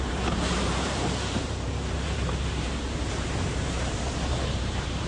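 Ready-mix concrete truck running, its engine a steady low hum under a continuous rushing wash as wet concrete slides down the chute.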